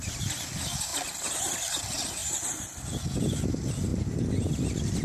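Brushed electric motor of a Traxxas Stampede 4x4 RC truck whining as it drives over loose sand, heard from a distance. A louder low rumble comes in about halfway through.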